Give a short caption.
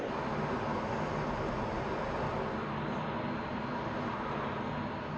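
Steady, loud rush of jet engine and airflow noise inside an F-16 fighter jet's cockpit in flight, with a faint low hum underneath.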